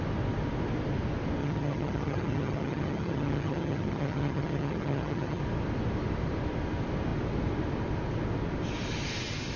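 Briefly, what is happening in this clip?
Interior ride noise of an empty RTS transit bus under way: a steady low rumble of engine and road.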